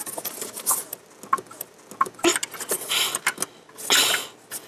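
A 2005 Mini Cooper S's plastic EVAP charcoal canister being worked loose by hand from its rubber-grommeted mounting pins: scattered scratching, clicks and scrapes of plastic against plastic and rubber.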